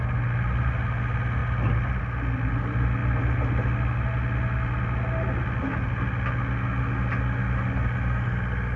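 John Deere 318D skid steer's diesel engine running steadily while the loader arms work the bucket, with a few faint clicks.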